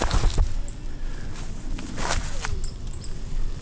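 Footsteps through grass and leafy weeds, with a few irregular rustles and knocks from a hand-held camera swinging with each step.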